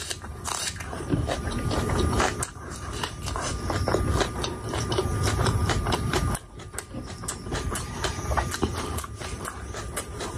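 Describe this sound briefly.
Close-miked chewing of fried pakoda and green chilli with the mouth closed.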